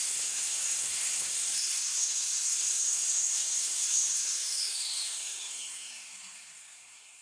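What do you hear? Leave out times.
Corded angle grinder starting up and cutting into the steel shell of a refrigerator compressor: a loud grinding hiss with a high motor whine that sags under load.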